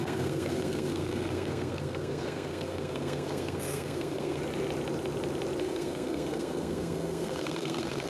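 Hand-built Graham TVR1A model steam engine running fast on steam, a rapid, even chuffing clatter. The clatter turns brighter about seven and a half seconds in.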